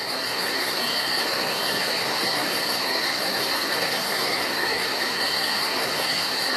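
Insect chorus, like crickets, fading in: a steady high buzz with a very high chirp pulsing about five times a second.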